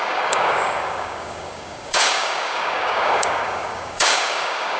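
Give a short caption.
A quick run of small metallic clicks as the Makarov pistol is put back together.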